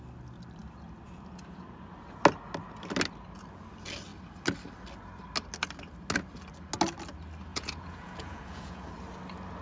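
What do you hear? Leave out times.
Plastic sauce cups and lids clacking as they are dropped into a plastic takeout bowl.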